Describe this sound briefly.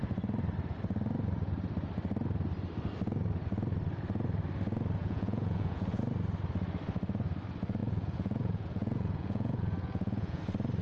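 Asian Beast 200cc dirt bike engine running under way.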